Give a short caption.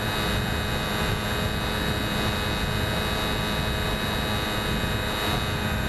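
HobbyZone Champ micro RC plane's small electric motor and propeller whining steadily, heard loud and close from a camera on board, over a rushing noise.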